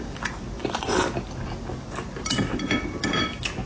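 Close-miked chewing with wet mouth clicks and smacks, in bursts about a second in and again from two and a half to three and a half seconds.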